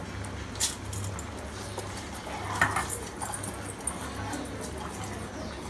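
Drained soaked rice being handled and tipped from a steel container into a steel mixer-grinder jar: a few faint taps and clinks of metal, the clearest about half a second in and again near the middle, over a low steady hum.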